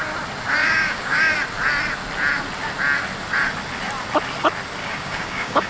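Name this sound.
duck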